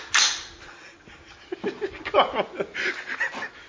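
Two rifle shots from an AR-15-style rifle firing 5.56 green-tip rounds, about a third of a second apart, right at the start. They are followed about a second and a half later by roughly two seconds of a person's voice.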